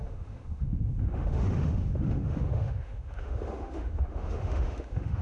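Wind buffeting the microphone in a strong, uneven low rumble, with water sloshing and splashing around the wader.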